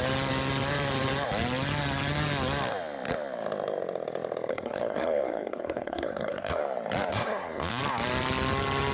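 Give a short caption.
Two-stroke chainsaw cutting into the trunk of a standing albasia tree. The engine runs at high revs under load and several times drops back toward idle before revving up again.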